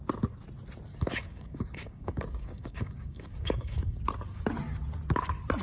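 Pickleball paddles striking a hard plastic ball in a doubles rally: a quick run of sharp pops at uneven intervals, with footsteps and shoe scuffs on the hard court between them.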